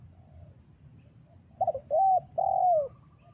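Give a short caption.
Spotted dove (tekukur) cooing.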